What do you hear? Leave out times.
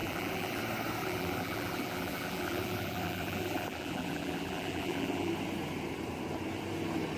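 Heavy lorries' diesel engines pulling round a hairpin bend, a continuous drone whose pitch rises and falls slowly.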